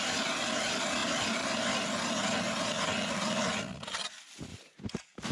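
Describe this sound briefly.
Ice auger boring through lake ice.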